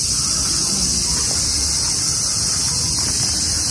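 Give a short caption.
Steady high-pitched insect chorus, a continuous shrill drone, with soft footsteps faintly underneath.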